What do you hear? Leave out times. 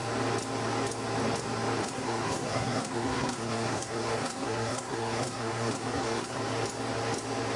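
PT 230 envelope glue and strip-tape applying machine running steadily.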